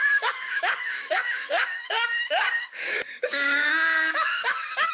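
A man laughing: a quick run of short rising 'ha' laughs, about two or three a second, then a long drawn-out laughing tone about three and a half seconds in.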